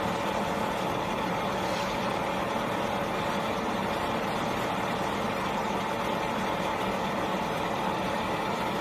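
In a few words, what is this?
machinery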